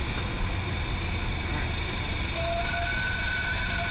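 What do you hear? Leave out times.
A Cessna 172S's four-cylinder Lycoming engine heard from inside the cockpit during the landing rollout.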